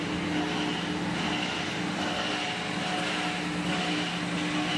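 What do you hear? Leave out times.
Small copper wire granulator running steadily while processing scrap cable: a constant mechanical drone with a steady hum, as the granules pass over the separator table.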